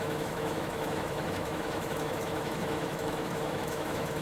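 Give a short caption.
Steam engine running steadily, its rods, cranks and valve gear making a continuous even mechanical clatter, with a steady whine underneath.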